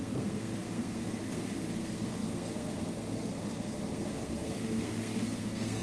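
A steady low hum and rumble, like a motor running.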